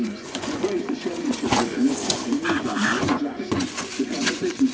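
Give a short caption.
A person's voice, muffled and without clear words, over a few knocks and rattles of objects being handled on a desk.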